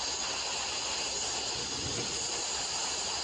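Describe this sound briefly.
Sandblasting nozzle blasting abrasive against steel plate, cleaning it for welding: a steady, loud hiss of air and grit that does not let up.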